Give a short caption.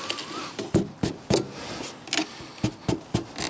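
Window glass of a Land Rover Defender rear door being worked down inside the bare steel door shell.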